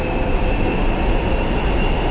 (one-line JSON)
{"title": "Taipei, Taiwan - In the subway", "date": "2012-10-31 19:07:00", "latitude": "25.04", "longitude": "121.51", "altitude": "10", "timezone": "Asia/Taipei"}